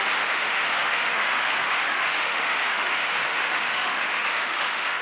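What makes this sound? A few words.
applause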